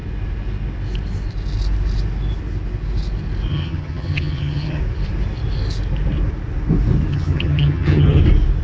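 Passenger train running, heard from inside the carriage: a steady low rumble with small scattered clicks and rattles. The rumble swells with heavier thuds from about six and a half seconds in.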